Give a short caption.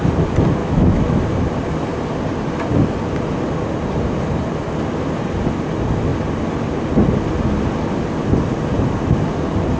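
Wind buffeting the microphone in a steady low rumble.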